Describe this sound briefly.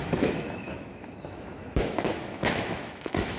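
New Year's Eve street fireworks: about ten sharp firecracker and rocket bangs going off one after another.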